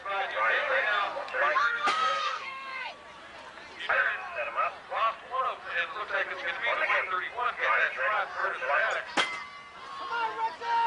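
A race announcer talking over a public-address system, with two sharp clicks, one about one and a half seconds in and one near nine and a half seconds in.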